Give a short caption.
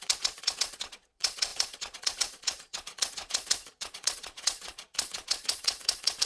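Manual typewriter typing.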